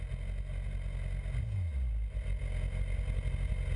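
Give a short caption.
BMW S1000RR inline-four sport-bike engine running at low revs, heard through the bike-mounted camera.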